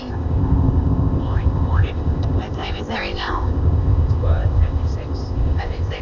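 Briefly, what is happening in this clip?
Steady low rumble of a car, heard from inside the cabin, with a voice talking over it in short stretches.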